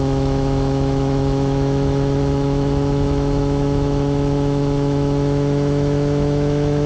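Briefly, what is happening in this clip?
Yamaha FZ-09's three-cylinder engine pulling steadily at road speed, its note climbing slowly as the bike gains speed in one gear.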